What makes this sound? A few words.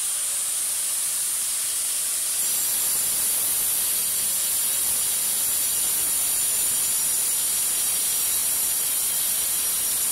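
power tool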